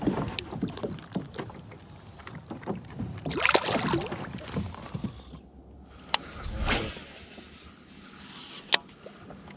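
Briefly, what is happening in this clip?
Water lapping and sloshing against the hull of a small plastic fishing boat, with scattered light knocks and clicks.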